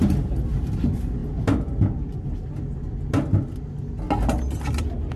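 Stainless steel bowl knocking and clanking against a stainless steel sink as it is handled and tipped. The knocks come at irregular times, the loudest just under one and a half seconds in and about three seconds in.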